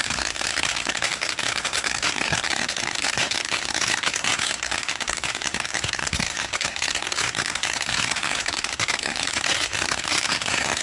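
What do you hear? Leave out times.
World Class Fireworks "Time to Shine" 200-gram fountain firework burning: a dense, steady spray of hissing shot through with many sharp crackling pops.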